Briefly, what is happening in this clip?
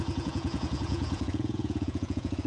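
A 250 cc enduro dirt bike's single-cylinder engine running.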